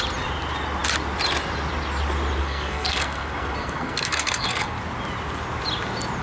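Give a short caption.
Camera shutter clicking in rapid bursts.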